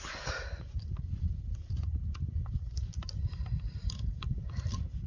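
Scattered faint clicks and crackles at irregular intervals over a steady low rumble.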